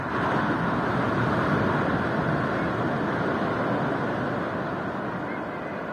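Ocean surf: a wave breaking and its whitewater washing up the beach, the rush swelling about half a second in and slowly easing off.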